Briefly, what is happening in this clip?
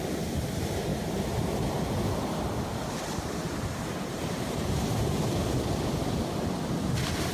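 Small ocean waves breaking and washing up a sandy beach, a steady rush of surf with wind rumbling on the microphone.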